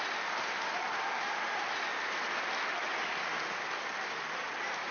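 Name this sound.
applause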